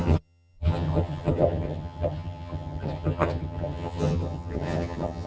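Fishing boat's engine running low and steady, a low rumble with a few faint knocks on board; the sound drops out briefly just under a second in.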